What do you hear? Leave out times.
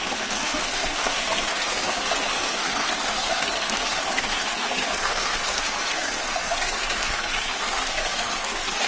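Small stream flowing: a steady, even rush and trickle of running water.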